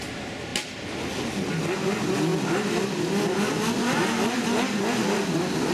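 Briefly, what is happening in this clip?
Several sport motorcycle engines revving hard together, their pitch rising and falling rapidly, while the bikes do a burnout that sends up tyre smoke.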